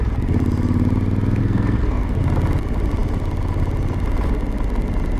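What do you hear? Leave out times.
Suzuki V-Strom 1050's V-twin engine running as the motorcycle rides along at road speed, under a steady rush of wind and road noise.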